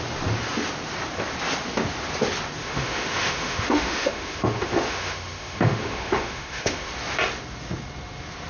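Irregular knocks and clicks in a small room, some with a short creaking tail, the strongest about five and a half and seven and a half seconds in, thinning out near the end.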